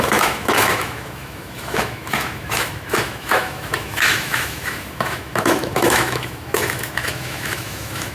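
Sliced green mango being picked through by hand in a plastic tub lined with a plastic bag: irregular light crinkles and clicks, about one or two a second.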